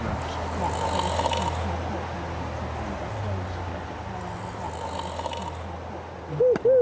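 A sleeping man snoring slowly, two drawn-out breaths about four seconds apart, over a steady low hum. A voice comes in near the end.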